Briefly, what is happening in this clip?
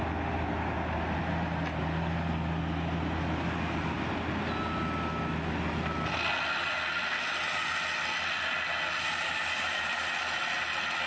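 Cat 304C CR mini excavator's diesel engine running steadily as it works, with a few scrapes and clicks of a rake spreading asphalt.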